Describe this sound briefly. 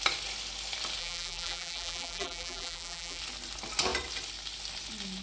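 Marinated chicken drumsticks sizzling in hot oil and butter in a non-stick kadhai, a steady hiss, as they are turned with a metal spatula.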